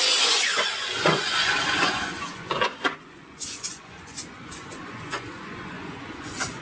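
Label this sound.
miter saw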